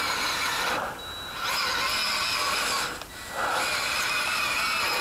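Small electric motor and gears of a 1/16 RC rock crawler on snow tracks whirring as it drives through snow, cutting out briefly twice, about a second in and about three seconds in.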